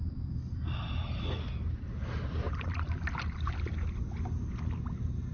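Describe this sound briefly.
Irregular light clicks and knocks of gear being handled in a fishing kayak, over a steady low rumble.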